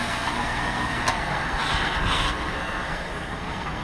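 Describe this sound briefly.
A steady low rumble and hiss.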